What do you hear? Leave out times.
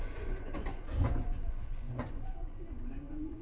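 Seibu 2000 series electric train pulling away.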